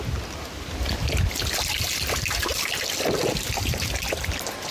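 Water trickling and splashing, with gusts of wind on the microphone near the start and the end.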